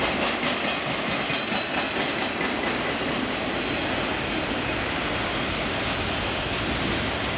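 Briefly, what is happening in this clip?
Freight train cars rolling past close by: a steady rumble and clatter of steel wheels on rail, with faint high wheel squeals.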